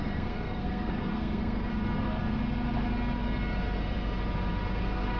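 Steady machinery hum with several steady tones over a low rumble, heard inside a wireline truck's operator cab.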